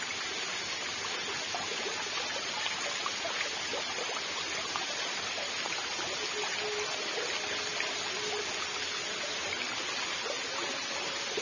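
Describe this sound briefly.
Fast-flowing water rushing steadily down a narrow concrete irrigation channel.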